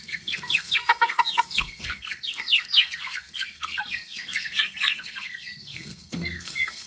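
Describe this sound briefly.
Several chickens clucking and calling in short, rapidly repeated notes.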